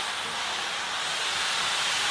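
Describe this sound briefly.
Steady hiss of steam venting from a narrow-gauge steam locomotive as it approaches slowly.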